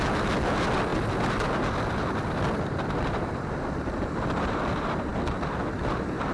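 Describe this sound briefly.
Wind rushing over the microphone of a Honda automatic scooter on the move, with the scooter's engine and tyre noise running steadily underneath.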